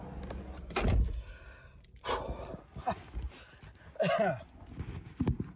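A car door shuts with a heavy thunk about a second in, from inside the car. Rustling and handling noises follow, with a short weary groan about four seconds in and a sharp click near the end.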